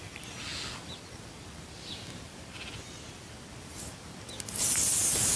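Nylon paracord rustling faintly as it is worked through a Turk's head knot, with a louder swish a little after four and a half seconds in as a length of cord is pulled through the knot.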